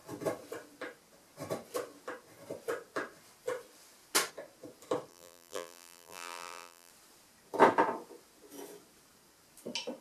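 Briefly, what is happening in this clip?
Carving chisel paring very hard zelkova (keyaki) wood by hand: a run of irregular short cutting clicks and scrapes, with a few louder knocks.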